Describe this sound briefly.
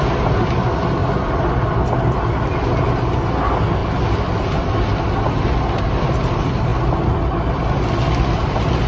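Steady low rumble of a plow truck driving and pushing snow, heard from inside the cab.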